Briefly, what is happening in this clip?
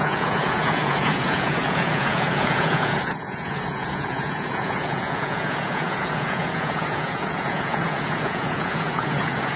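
Steady rush of water flowing along a narrow concrete irrigation channel.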